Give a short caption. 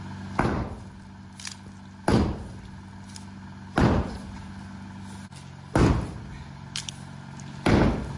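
Sledgehammer striking old, very hard poured concrete.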